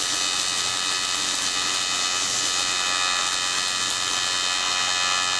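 Stick (MMA) welding arc from a PowerWeld XT202 inverter welder, set to 110 amps, burning steadily as the rod is stitched in small circles along a steel diff-pan seam on an axle casing: a constant hiss with a faint steady hum beneath it.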